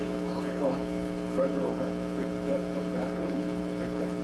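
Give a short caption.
Loud, steady electrical mains hum: a buzz made of a stack of fixed tones.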